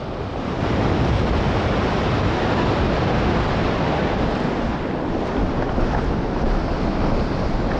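Sea washing around a rock jetty, with wind buffeting the microphone: a steady, noisy rush that gets louder about half a second in.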